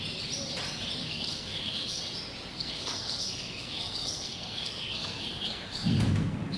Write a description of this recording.
thunderstorm, Traffic Sound, Zoom H2n MS+XY